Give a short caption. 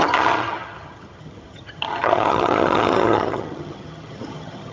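Two sharp strikes in a taekwondo self-defence demonstration, each a loud slap that echoes through a large hall.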